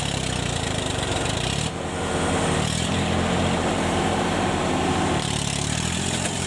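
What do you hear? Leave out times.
Kubota combine harvester's diesel engine running hard under load while its tracks are stuck in deep mud, the revs falling and rising again several times as it tries to crawl out.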